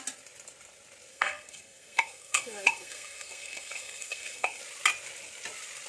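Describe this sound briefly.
A steel ladle stirs chopped tomatoes into onions frying in oil in an aluminium pressure cooker.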